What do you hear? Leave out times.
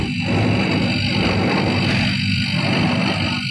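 Steady rough hiss with a low rumble as a window AC coil, submerged in a water tub, is pressurized through its gauge hoses for a leak test.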